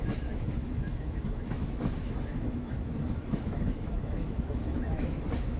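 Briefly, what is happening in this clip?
Passenger train running on the rails, its wheels clicking over the rail joints with a dense rumble.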